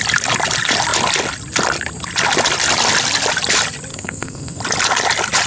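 Water splashing and sloshing as a toy military truck is scrubbed by hand in shallow muddy water, with short lulls about a second in and about four seconds in.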